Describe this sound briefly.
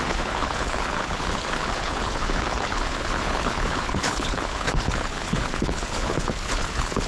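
Steady rain falling, with many sharp close drop ticks over an even hiss.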